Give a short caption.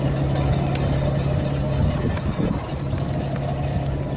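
Steady low hum of an idling engine.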